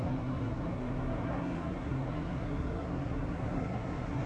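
Motorcycle engine running steadily at low revs in third gear while cruising, with wind rush over the microphone.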